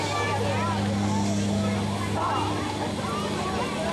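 Indistinct people's voices talking, over a steady low hum.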